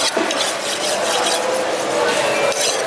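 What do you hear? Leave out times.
Large curved fish-cutting knife being sharpened on a whetstone, the blade rasping across the stone in repeated strokes.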